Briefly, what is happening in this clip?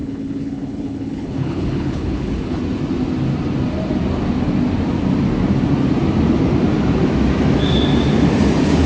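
Berlin U-Bahn F-series train pulling out of the platform, its running noise building into a loud rolling rumble as it accelerates past.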